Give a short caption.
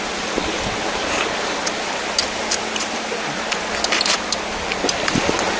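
Close-up eating sounds of grilled tuna being eaten by hand.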